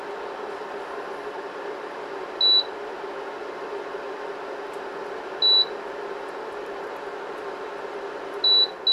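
Induction hob's touch controls beeping: short high beeps about every three seconds, then two quick beeps near the end, over a steady fan-like whir.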